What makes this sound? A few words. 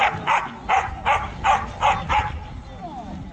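dog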